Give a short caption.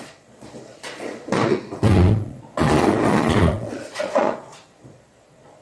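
Kitchen drawers and cupboard doors being opened and closed: a run of knocks and sliding rubs.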